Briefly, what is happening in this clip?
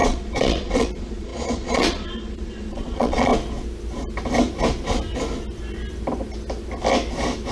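Utility knife blade scoring a piece of drywall along a square, in about a dozen short scraping strokes at irregular intervals.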